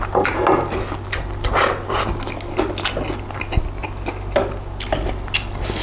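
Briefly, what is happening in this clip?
Close-miked eating: chewing and crunching with many small clicks.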